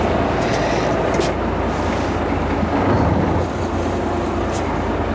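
Fishing boat's engine running steadily with a low hum, and a few faint ticks over it.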